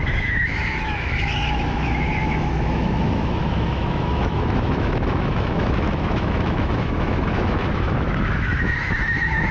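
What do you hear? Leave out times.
Go-kart engine running hard at speed, heard from the driver's seat, with the tyres squealing through corners.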